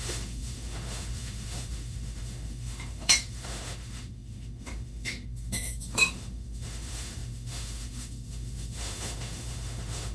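Welded metal tube frame pieces of flat-pack furniture clinking and knocking together as they are handled. There is one sharp clank about three and a half seconds in and two more a couple of seconds later.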